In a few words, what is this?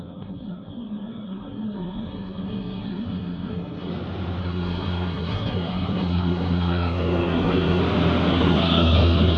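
vehicle engine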